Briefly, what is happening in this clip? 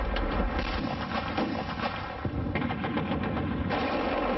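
Machine-gun fire in rapid runs of shots, amid other battle gunfire.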